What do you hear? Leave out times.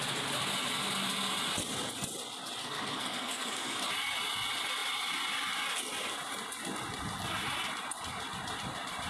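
Loud, steady noise of woodworking machinery running in a door and board factory, a dense whirring hiss with a faint low hum underneath.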